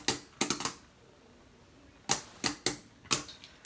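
Beyblade Burst spinning tops clacking against each other and the walls of a plastic stadium: a few sharp clicks in the first second, then a quiet spell, then about five more clicks in the last two seconds.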